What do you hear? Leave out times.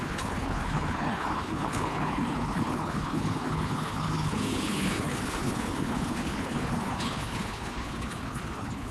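Street traffic: a steady wash of passing cars.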